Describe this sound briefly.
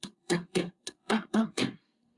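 Small magnetic balls clicking together in quick runs of sharp snaps as they are set in place, with softer rattling stretches between the runs.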